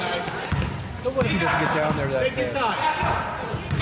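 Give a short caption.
A basketball being dribbled on a hardwood gym floor, its bounces mixed with the voices of players and spectators talking and calling out in an echoing gym.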